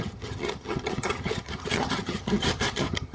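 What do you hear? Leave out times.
Cleaver cutting through crispy deep-fried pork belly (lechon kawali) on a wooden chopping board: several bouts of crackling crunches as the skin breaks, with sharp knocks of the blade on the board.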